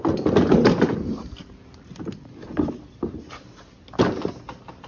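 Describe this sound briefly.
Plastic body and wheels of a SKIL PWRCORE 40 cordless lawn mower clunking and scraping on a concrete floor as it is handled and moved.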